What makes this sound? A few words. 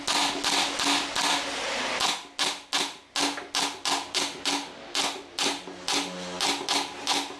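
nail gun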